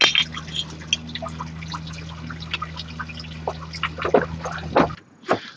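Cut brick slabs being handled and stacked: a few sharp clay-on-clay knocks, one near the start and one about five seconds in, with small scattered ticks between, over a low steady hum that cuts off suddenly just after five seconds.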